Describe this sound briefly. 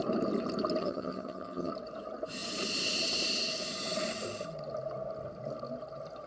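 Scuba diver breathing through a regulator underwater: short hissing inhalations alternating with longer bubbling exhalations, several breaths over, with a faint steady hum beneath.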